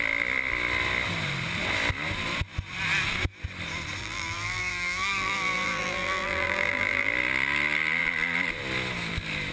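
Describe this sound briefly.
Motocross bike engine heard from a camera mounted on the bike, revving up and down over and over as the rider works the throttle and gears round the track. The sound drops off sharply for an instant a few times.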